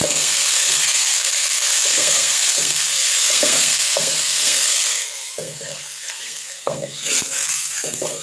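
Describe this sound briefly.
Tomato pieces and onions sizzling in hot oil in a nonstick wok while a wooden spatula stirs and scrapes them. The sizzle is steady.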